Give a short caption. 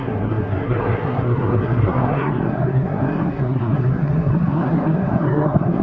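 Jet airliner with two rear-mounted engines taking off and climbing out overhead.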